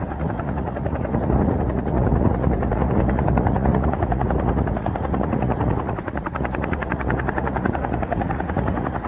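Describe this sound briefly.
Fuji-Bell UH-1J helicopter hovering close to the ground: the fast, even beat of its two-blade main rotor over a heavy rumble.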